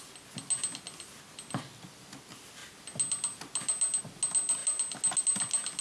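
Screw clamps being tightened on a shoe: runs of quick, light metallic clicks and rattles from the clamps' screws and sliding arms, with a single duller knock about two seconds in.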